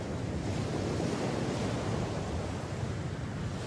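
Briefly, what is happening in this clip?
Small waves washing onto a sandy beach.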